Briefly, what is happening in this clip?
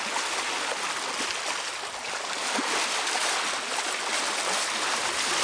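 Water rushing and splashing along the hull of a sailboat moving under sail, with wind buffeting the microphone and a few small knocks.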